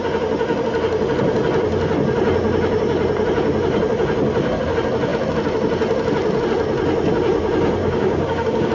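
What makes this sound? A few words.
car starter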